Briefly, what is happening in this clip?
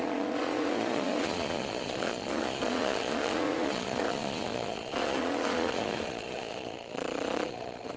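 Dirt bike engine being ridden on a rough trail, revving up and down with the throttle, along with knocks and rattles from the bumps.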